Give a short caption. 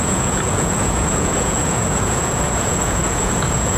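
Steady, high-pitched insect drone.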